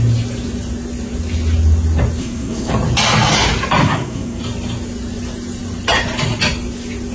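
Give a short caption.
Dishes, pans and cutlery clattering and clinking as they are picked up and set down on a kitchen counter.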